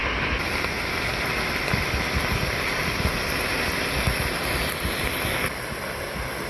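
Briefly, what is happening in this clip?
Cooking over a small wood-fired stove.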